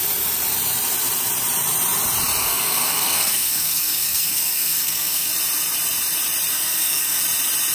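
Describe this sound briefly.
Hardinge CNC lathe running its cycle to turn a tenon on an air-rifle barrel.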